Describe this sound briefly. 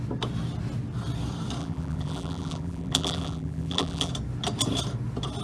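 Light, irregular metallic clicks and clinks from a spherical roller bearing, its adapter sleeve, nut and lock washer being handled and turned on a steel shaft.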